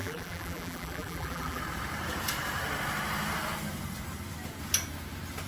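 A running engine's steady low hum, with two short sharp clicks, about two and four and a half seconds in.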